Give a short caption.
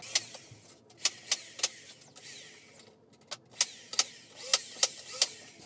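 Workshop handling noise as a thin bender board strip is fitted around the edge of a round plywood platform top.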